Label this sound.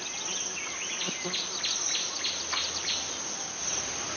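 insects and birds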